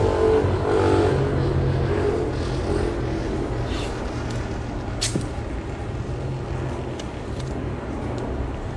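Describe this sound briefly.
A motor vehicle engine running.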